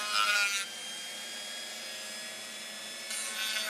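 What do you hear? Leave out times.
Chicago Electric variable-speed rotary tool running steadily at its lowest speed setting.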